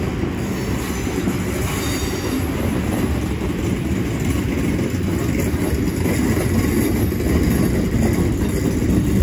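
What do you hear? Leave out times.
South Western Railway electric multiple-unit train running slowly past on the rails, a steady low rumble of wheels and running gear that grows a little louder.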